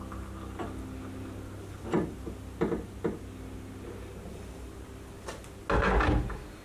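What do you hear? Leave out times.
Dishes and cutlery clattering: scattered clinks and knocks.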